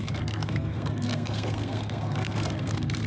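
Paper burger wrapper crinkling and rustling as hands unwrap it: many quick irregular crackles over a steady low hum.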